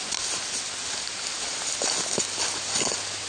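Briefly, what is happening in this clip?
Footsteps of two people walking off through grass, with clothing and brush rustling.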